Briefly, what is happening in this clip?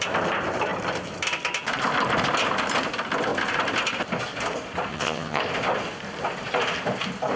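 A dense, continuous clatter of many heavy boots running over a pier, stairs and a boat's deck, with knocks and rattling of gear as an armed squad storms aboard.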